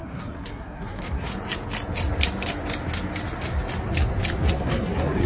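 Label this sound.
fish scaling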